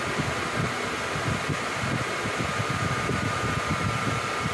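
Steady whir of a room fan with a faint high whine, with soft scattered taps and rustles close by.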